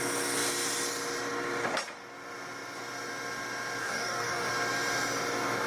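Hanchett VR Series knife grinder running, its grinding-wheel motor and hydraulic pump making a steady hum, with its table just started. A sharp clunk comes about two seconds in and another at the very end.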